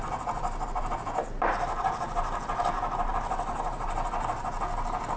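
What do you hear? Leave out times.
A coin scraping the coating off a Power 100X lottery scratch-off ticket: continuous rasping scratching.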